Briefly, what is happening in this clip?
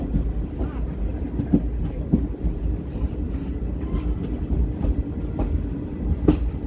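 Passenger train coach rolling slowly out of a station, heard at its open doorway: a steady low rumble of the running gear with frequent, irregular clicks and knocks of the wheels on the rails.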